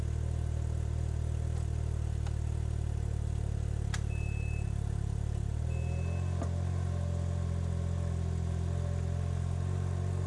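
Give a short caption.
Can-Am Ryker 900's three-cylinder engine heard through a microphone mounted on its exhaust, running steadily at low revs as the bike rolls slowly.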